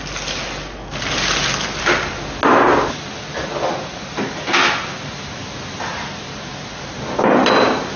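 Dishes knocked and set down on a wooden counter: a short rustle and scrape, then a few separate clacks about two seconds apart.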